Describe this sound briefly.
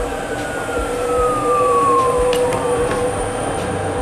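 110 V, 1.5 kW water-cooled CNC spindle winding down after being switched off at its inverter.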